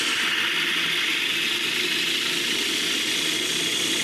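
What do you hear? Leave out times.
A larger ball bearing motor, two ball bearings on a metal shaft fed with a heavy current, spinning with a steady hissing whir.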